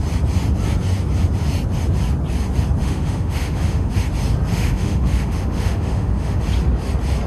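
A hand stroking a tabby cat's fur gives a soft rubbing rustle, heard as faint repeated streaks over a steady low rumble.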